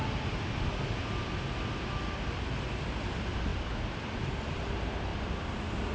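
Wind buffeting the microphone over the faint sound of a distant diesel passenger train approaching. The tail of a locomotive horn blast cuts off just at the start.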